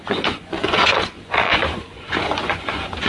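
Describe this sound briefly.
Footsteps on a bamboo-pole footbridge.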